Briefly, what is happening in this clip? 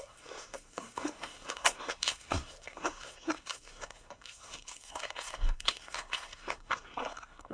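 Close-miked chewing of a lettuce wrap of grilled webfoot octopus in sauce.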